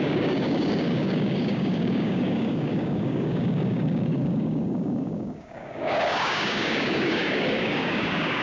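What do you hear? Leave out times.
Jet aircraft engine noise: a low, steady jet rumble.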